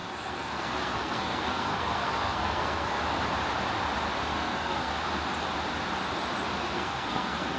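Steady rush of flowing water in a creek's tailwater below a dam, an even, unbroken noise.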